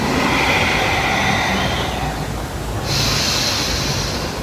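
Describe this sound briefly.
Slow, deep diaphragmatic breathing.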